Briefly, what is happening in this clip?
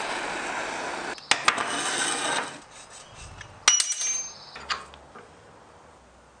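A run of quick sharp taps and scrapes on the metal pump base.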